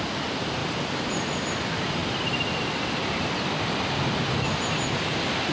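Steady outdoor background hiss on an open hilltop, with a few faint, short high bird chirps in the distance.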